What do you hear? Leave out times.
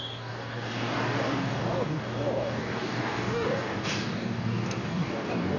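Street traffic heard from inside a Volkswagen car in slow city traffic: a steady low engine hum.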